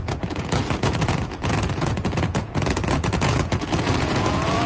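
Fireworks display: a rapid, continuous barrage of shells bursting and crackling, many bangs overlapping with no gap. A faint rising tone comes in about four seconds in.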